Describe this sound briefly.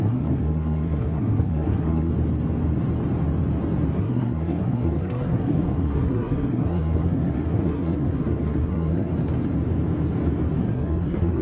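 Steady, loud rumble of vehicles driving fast off-road over sand, heard from a moving vehicle: engine and tyre noise that runs without a break.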